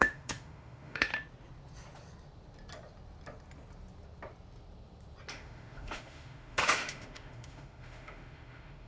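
Blacksmith's hammer striking hot rebar on an anvil: three quick ringing blows at the start and one more about a second later. Then scattered light metal clinks, and a louder clatter about six and a half seconds in as the piece is handled in a bench vise.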